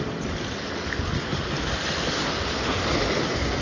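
Wind buffeting the phone's microphone over small waves washing against a rock jetty: a steady noise with no distinct events.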